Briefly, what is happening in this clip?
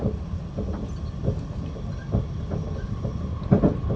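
Running noise heard from inside the cabin of a moving passenger vehicle: a steady low rumble with frequent rattles and clicks and a faint steady whine.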